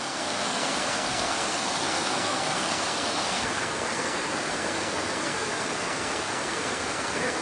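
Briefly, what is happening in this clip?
Fountain jets splashing into a shallow pool.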